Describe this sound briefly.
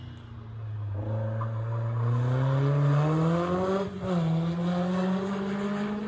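A racing car's engine accelerating hard up the hill, its revs climbing steadily.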